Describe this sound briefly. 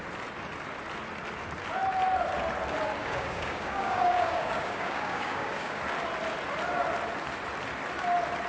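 Theatre audience applauding steadily through a ballet curtain call.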